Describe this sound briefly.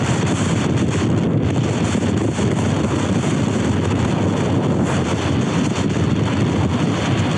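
Strong storm wind buffeting the microphone: a loud, continuous rumble.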